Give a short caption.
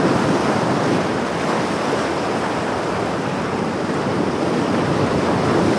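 Ocean surf.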